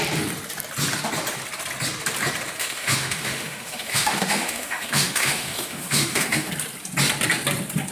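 Rotary apple coring and slicing machine running, a loud, continuous mechanical clatter with many quick knocks and clicks as apples are cored and sliced.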